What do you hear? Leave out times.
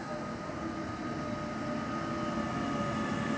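Bombardier Traxx electric locomotive hauling passenger coaches along the track, growing louder as it comes closer. Steady whining tones from its electric traction equipment ride over the rumble of its wheels on the rails.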